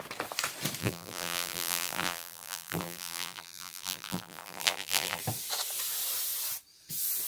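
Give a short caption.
Rolled diamond painting canvas and its printed cover sheet rustling and crinkling as they are unrolled and smoothed flat by hand.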